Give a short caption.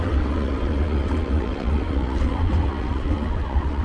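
Street traffic with a tram running along the road and pulling away.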